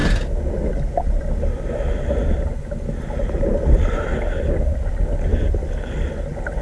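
Steady low rumble of wind and water noise on a small boat at sea. A louder hiss at the start cuts off under half a second in.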